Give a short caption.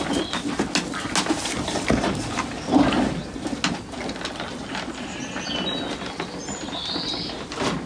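Small birds chirping briefly now and then over a low steady cooing, with a few sharp knocks.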